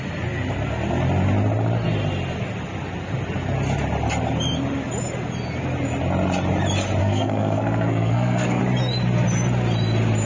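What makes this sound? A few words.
jeepney engine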